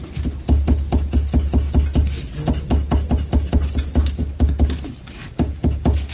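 Colored pencil making quick short strokes on construction paper over a hard tabletop: a rapid run of light taps and scratches, about five a second, drawing a rough texture.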